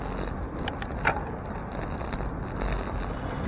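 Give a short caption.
Street traffic heard from a moving bicycle: a steady rumble of road and vehicle noise.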